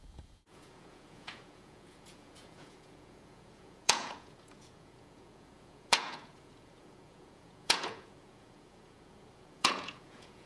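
Ping-pong balls thrown one at a time landing in a row of plastic cups of water: four sharp plunks about two seconds apart, each dying away within half a second.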